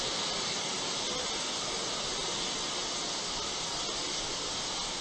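Steady hiss from a fuelled Falcon 9 rocket on the launch pad venting oxygen vapor, with the countdown held after an aborted startup.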